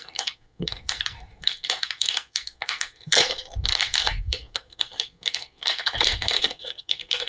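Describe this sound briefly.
Anti-static plastic bag crinkling and rustling in the hands as it is worked open to take out a small circuit board, in irregular crackly bursts, with a few soft low bumps from handling.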